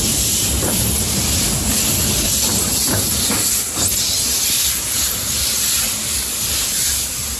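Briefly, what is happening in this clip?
A narrow-gauge steam locomotive hissing steam as it moves slowly along the track.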